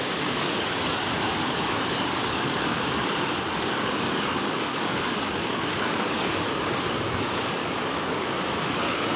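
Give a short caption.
Water released through a dam's sluice gates rushing down a concrete outflow channel in white, foaming torrents: a loud, steady rush of water.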